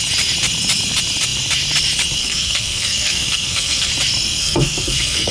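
Steady chorus of crickets chirping, with short spritzes from a pump butter-spray bottle and a single knock about four and a half seconds in.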